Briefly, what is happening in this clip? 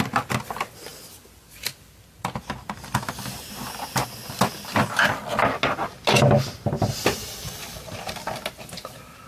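Hands handling trading cards and a clear plastic blister tray on a playmat: irregular small clicks, taps and plastic rustles.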